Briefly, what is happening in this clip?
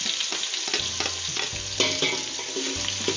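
Sliced onions sizzling in hot sunflower oil in a metal pot, stirred and scraped with a slotted spatula.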